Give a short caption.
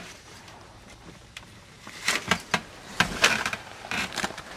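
Cardboard boxes and stored junk being shoved aside and rummaged through.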